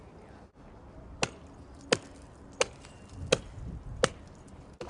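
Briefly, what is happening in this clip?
Lake ice being hacked open with a long pole.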